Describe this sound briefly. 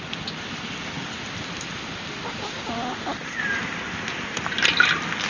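Chickens clucking.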